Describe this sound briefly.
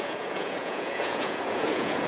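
Herzog gondola cars of a freight train rolling past, steel wheels clicking over the rail joints in a steady clatter.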